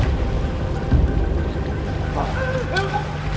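Outboard motor of an inflatable rescue boat running on the water, a steady low hum that settles in from about halfway through, with faint voices calling.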